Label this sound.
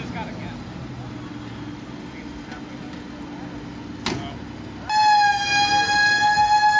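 siren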